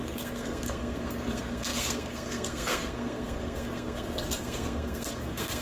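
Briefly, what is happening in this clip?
Packaged groceries handled on a table: a few light clicks and taps as items are moved and set down.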